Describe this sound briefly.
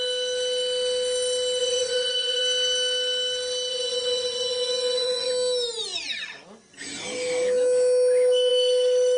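Datron CNC high-speed milling spindle whining at a steady high pitch.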